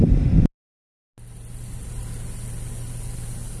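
Cicadas singing in a steady, high-pitched chorus over a low steady hum. It follows a moment of low rumbling wind and road noise that cuts off suddenly near the start.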